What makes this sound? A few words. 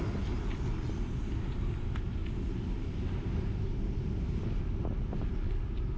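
wind noise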